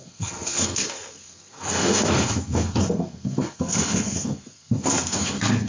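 Cardboard packaging scraping and rustling as a DeWalt shop vacuum is pulled up out of its box, with light knocks of the plastic vacuum and the box. It comes in several bursts with short pauses between them.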